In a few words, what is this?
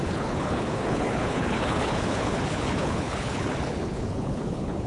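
ocean waves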